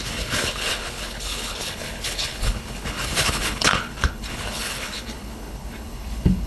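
Hands rustling and handling a roll of soft tissue paper close to the microphone, pulling and flapping the sheets, with one sharp, loud crisp snap of the paper about four seconds in and a soft thump near the end.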